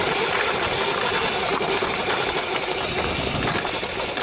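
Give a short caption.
Electric dirt bike ridden along a trail.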